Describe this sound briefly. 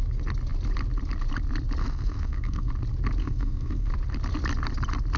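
Chevy Colorado ZR2 pickup driving on a gravel road, heard from inside the cab: a loud, steady low rumble of tyres and road noise, with a constant patter of small clicks from the gravel.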